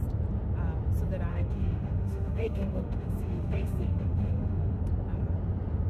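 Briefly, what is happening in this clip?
Steady low rumble of a car, heard from inside the cabin, with a voice talking faintly over it in places.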